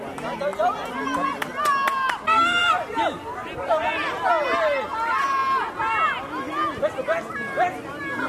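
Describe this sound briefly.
Many high-pitched voices shouting and calling over one another during a children's football match.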